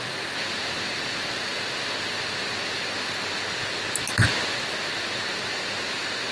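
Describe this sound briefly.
Computer clicks.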